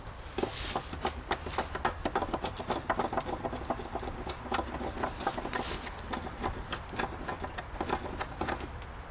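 Small hatchet chopping at a wooden pole, a quick run of short sharp blade strikes into the wood, several a second.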